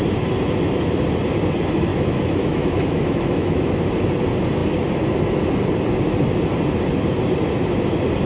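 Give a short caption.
Steady cabin noise of a jet airliner in flight, heard inside the cabin by the window over the wing: the turbofan engines and the rushing airflow make an even, unbroken noise that is heaviest in the low range.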